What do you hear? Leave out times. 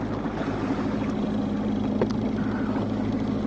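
Evinrude 115 outboard motor running steadily at slow trolling speed, an even low hum that holds the same pitch and level throughout.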